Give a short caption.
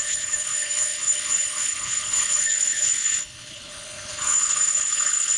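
High-speed rotary engraving handpiece whining steadily as its burr grinds into glass, with a gritty rubbing over the constant high tone.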